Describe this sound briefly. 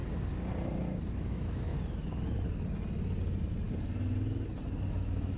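990 motorcycle's engine running while it is ridden.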